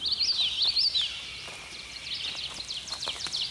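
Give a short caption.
Small birds chirping faintly outdoors.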